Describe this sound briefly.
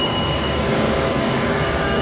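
Steady background hum and hiss of a large hall.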